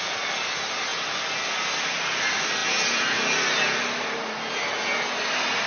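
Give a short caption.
Airbus A320-200 jet engines making a broad rushing roar as the airliner rolls out on the runway just after touchdown, spoilers raised.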